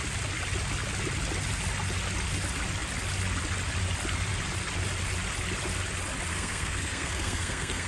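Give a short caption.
Backyard koi pond waterfall: water spilling over rocks into the pond, a steady trickling and splashing.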